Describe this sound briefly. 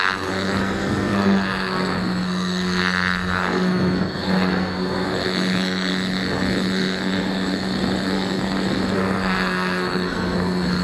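Electric motor and propeller of a Flite Test Nutball foam-board RC plane in flight, a steady whine heard close up from the on-board camera. Wind rush sits under it, and the pitch swells and dips briefly several times.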